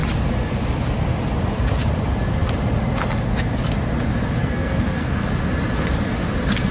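Steady low rumble of outdoor background noise, with a few faint clicks and shuffling steps as a person moves around the parked machine.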